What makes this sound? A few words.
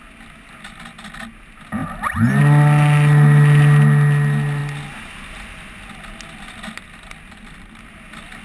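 model aircraft motor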